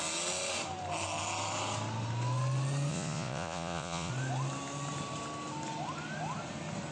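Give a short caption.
Rally cars driving down through a hairpin one after another, their engines revving up and dropping back as each takes the bend.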